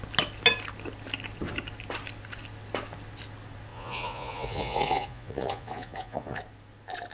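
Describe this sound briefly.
Wooden spoon scraping and tapping on a ceramic plate, many sharp clicks as the last bits of curry sauce are gathered up, with close mouth and chewing sounds.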